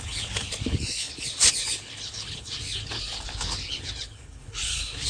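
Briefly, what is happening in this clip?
Aviary finches chirping continuously in quick high calls with wings flapping.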